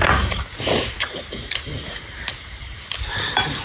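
Cutlery and hands on ceramic plates during a meal: a scattering of small clicks and taps, the loudest just after the start and another about three and a half seconds in.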